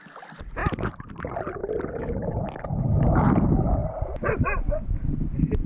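Pool water churning and splashing right at the microphone as a Siberian husky paddles, building from about half a second in and loudest around the middle. About four and a half seconds in comes a brief high whine from a dog.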